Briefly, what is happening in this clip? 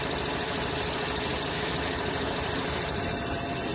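Semi-automatic multi-roll toilet paper packing machine running, its conveyors carrying rolls: a steady mechanical hum with a few steady tones, broken by a few sharp clicks and short bursts of hiss.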